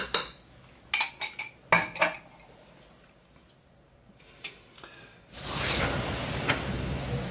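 A stirring utensil knocking and scraping against a Thermomix's stainless-steel mixing bowl, a few short clinks in the first two seconds or so. After a quiet stretch, a steady faint hiss sets in for the last two seconds.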